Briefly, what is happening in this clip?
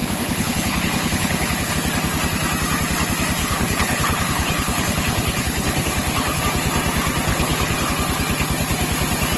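Homemade band sawmill running steadily, its motor droning while the band-saw blade cuts lengthwise through a mahogany beam.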